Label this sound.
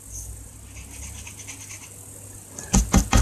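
knocking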